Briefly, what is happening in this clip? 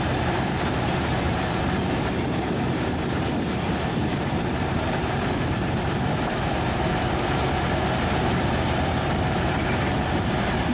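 Agri World FM-2000.12 mobile hammer crusher running under load, its hammer rotor breaking rubble with a loud, steady, dense rattling clatter of stone over the machine's engine.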